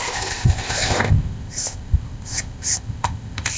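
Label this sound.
RC car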